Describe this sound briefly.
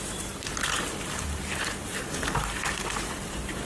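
Hands squishing and kneading clear rainbow slime mixed with white foam, giving irregular wet crackles, pops and squelches.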